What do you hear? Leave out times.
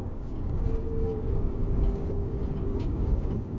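Yutong Nova coach at highway speed, heard from the front of the cabin: a steady low engine and road rumble.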